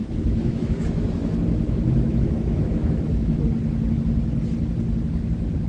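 Low, steady engine drone from a passing motor, swelling about halfway in and dying away near the end, over a low rumble.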